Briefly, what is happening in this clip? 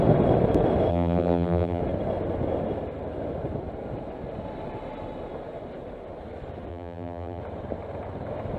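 Onboard sound of a Kawasaki Versys motorcycle being ridden in traffic: engine and wind noise swelling and fading as the bike speeds up and slows.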